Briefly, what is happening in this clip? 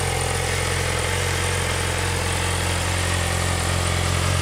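Yamaha YZF-R6 inline-four engine idling steadily through its stock exhaust.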